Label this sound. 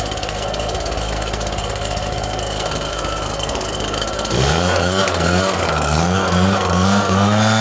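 leaf blower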